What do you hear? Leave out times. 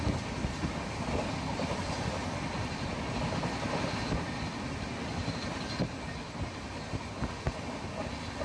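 Pallavan Express passenger train running along the track: a steady rumble and rattle of the coaches, with frequent sharp clicks of the wheels over rail joints.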